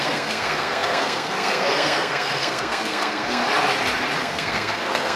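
Slot cars running laps on a plastic track: a steady whirring from their small electric motors along the slotted lanes.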